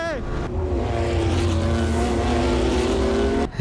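Yamaha R15 V3 motorcycle engine running hard at high revs, its pitch rising slowly as it accelerates, with heavy wind and road rush. It stops abruptly near the end.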